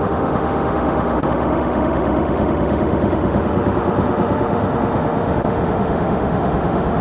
37 / Caterpilar / Toulouse - France
EREsecondERE/cortex- Mere/Dans la zone de lHippocampe_TTM2LMR-reflect_installation 2010
1 August 2010